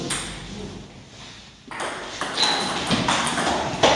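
Table tennis ball clicking sharply against bats and the table: one click about a third of a second in, then a quick run of clicks from about two seconds in.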